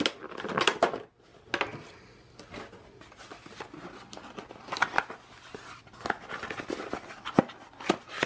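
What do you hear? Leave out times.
Packaging being handled: a plastic tray in a product box and a small cardboard box give irregular rustling, scraping, clicks and knocks throughout.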